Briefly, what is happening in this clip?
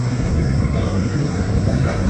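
A steady low mechanical hum at a constant pitch, over a low rumble, like a motor or engine running without change.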